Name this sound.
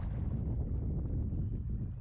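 wind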